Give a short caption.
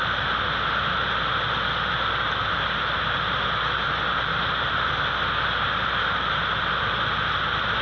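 Steady, even hiss from an outdoor nest-cam microphone during a snowstorm.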